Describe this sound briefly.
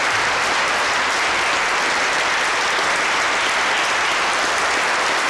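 A large audience applauding steadily, a dense even clatter of many hands clapping with the echo of a church interior.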